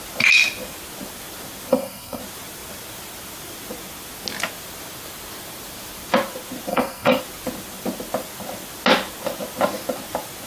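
Irregular clicks, taps and light knocks of olfactometer parts being handled and fitted together, with one sharp ringing clink about half a second in.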